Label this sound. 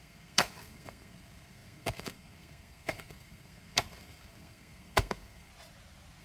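hoe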